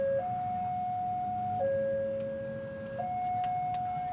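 Railway level-crossing warning alarm sounding a two-tone high-low signal, each tone held about a second and a half, warning that a train is approaching. A low traffic rumble runs underneath.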